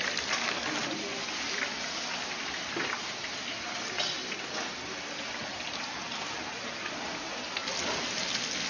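Batter-coated bread triangles deep-frying in a wide pan of hot oil: a steady sizzle, with a few short clicks over it.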